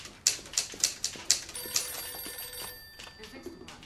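Quick footsteps of hard-soled shoes on a hard floor, about three steps a second, fading out after about two seconds. Partway through, a telephone rings once for about a second and a half.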